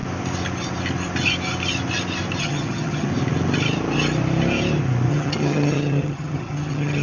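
Steel sickle blade being honed by hand on a sharpening stone: repeated scraping strokes of steel on stone, coming in groups, over a steady low hum.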